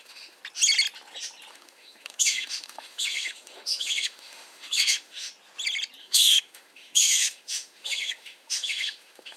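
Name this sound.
budgerigar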